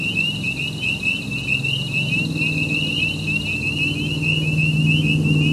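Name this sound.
vehicle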